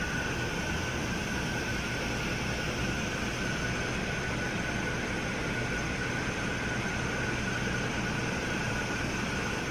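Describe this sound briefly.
Steady engine-room din of a Hanshin 1000 hp marine diesel main engine running, with a steady high-pitched whine on top.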